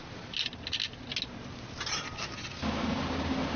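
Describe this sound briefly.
Kitchen work at a large stainless-steel stockpot of pork-bone broth: metal clinks and scrapes of a mesh strainer against the pot and liquid sloshing and pouring.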